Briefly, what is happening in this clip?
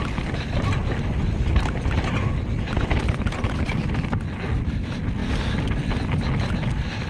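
Mountain bike rolling fast down a dirt trail: steady wind rushing over the action camera's microphone, mixed with the rumble of the tyres on the dirt.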